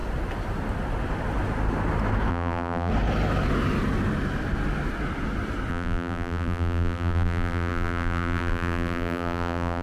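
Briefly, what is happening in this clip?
Street traffic with a steady low rumble.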